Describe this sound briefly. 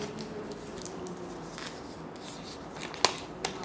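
A new smartphone being handled and slid out of its clear plastic protective sleeve.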